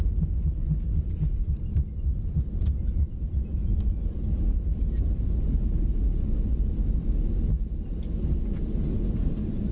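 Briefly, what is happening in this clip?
Airliner cabin noise: a steady low rumble of engines and airflow heard from inside the passenger cabin.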